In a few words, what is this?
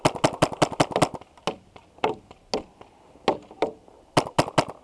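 paintball marker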